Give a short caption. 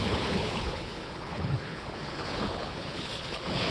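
Sea waves washing against the granite blocks of a breakwater.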